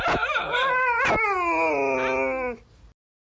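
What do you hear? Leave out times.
Husky-type dog giving a few short barks.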